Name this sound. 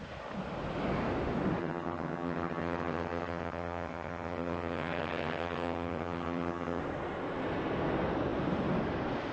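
ocean surf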